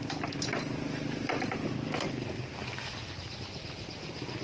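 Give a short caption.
Motorcycle engine idling with a fast, even low putter.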